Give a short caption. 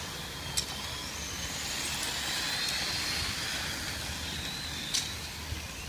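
Small radio-controlled formula cars lapping a track, their electric motors making a high whine that rises and falls in pitch as they accelerate and brake, over a low steady rumble.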